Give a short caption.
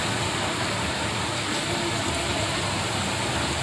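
Breaded chicken cheese rolls deep-frying in hot oil on a low flame: a steady sizzle, with more rolls being lowered into the oil.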